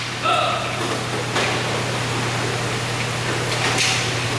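Indoor roller hockey rink during play: a steady low hum under a wash of hall noise, with sharp knocks about two seconds apart from sticks, puck or boards. A brief higher tone sounds about half a second in.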